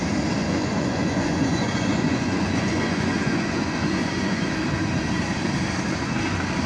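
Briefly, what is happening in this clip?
A loaded freight train's cars rolling past a grade crossing, with a steady heavy rumble and a continuous metallic squeal from the wheels on the rails.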